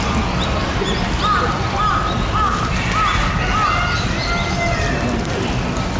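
Giant panda calling: a run of short, high, arched chirps, about two a second, over a steady low rumble.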